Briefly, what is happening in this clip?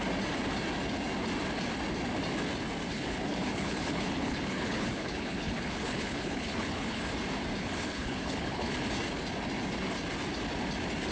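Loaded rock train rolling past.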